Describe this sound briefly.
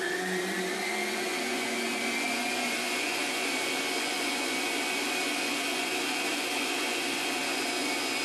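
Electric stand mixer switched on after two clicks.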